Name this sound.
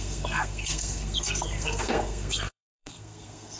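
chicks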